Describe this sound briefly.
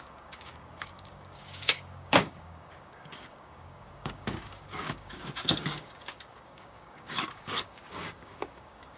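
Scattered clicks, snaps and knocks of hand tools and a stiff plastic planting pot being handled: tin snips cutting the plastic and a tape measure being used on it.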